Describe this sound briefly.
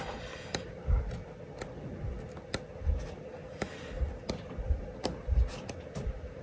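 Large sheets of cardstock being flipped through by hand: quiet handling with irregular sharp clicks and soft thumps as the sheets turn and settle, over a faint steady hum.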